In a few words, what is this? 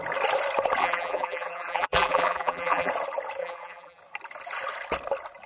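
water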